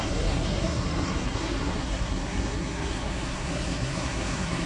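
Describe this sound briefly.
Stone oil mill (kal chekku) running, its turning pestle grinding groundnuts into paste in the stone mortar: a steady low mechanical rumble.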